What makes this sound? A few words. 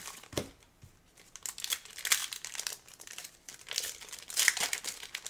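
card pack wrapper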